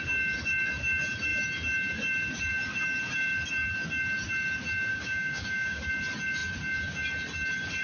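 Freight train cars rolling past as the train backs into a yard: a steady low rumble with irregular wheel knocks, and a steady high-pitched squeal held over it.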